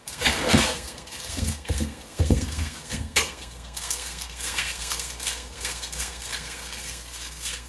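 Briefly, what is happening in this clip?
Gloved hands squeezing and patting a wet chicken, cheese and egg mixture into nugget patties: quick, soft crackling and squishing of thin plastic gloves.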